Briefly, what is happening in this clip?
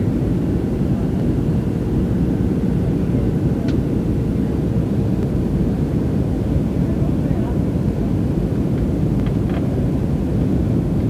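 Steady, low cabin noise of a jet airliner in flight: engine and airflow rumble heard from inside the cabin, with a couple of faint clicks.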